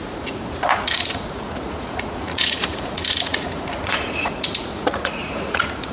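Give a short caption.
A ratchet wrench clicking in about five quick runs of rapid ticks, with pauses between. It is working a 16 mm spark plug socket to unscrew the spark plugs.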